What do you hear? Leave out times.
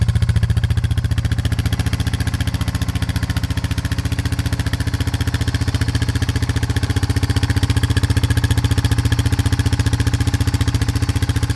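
Honda TRX300 4x4 quad's single-cylinder four-stroke engine idling steadily.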